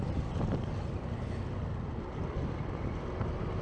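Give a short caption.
Motor scooter underway: a steady engine drone with wind rushing over the microphone.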